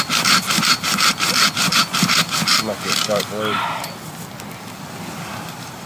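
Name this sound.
hand saw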